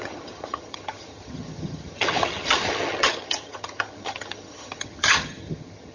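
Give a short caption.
Windham Weaponry MPC AR-15 rifle fitted with a CMMG .22 LR conversion kit being loaded. A few light clicks as the magazine is seated.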